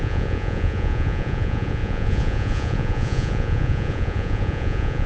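Steady low background rumble, with a few faint rustles and small clicks as wheelchair drive-unit parts are handled by hand.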